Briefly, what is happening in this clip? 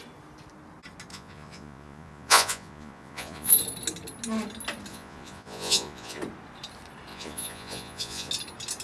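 Metal clinking and rattling from a lifting chain and the steel hooks of lifting straps being handled, with scattered knocks.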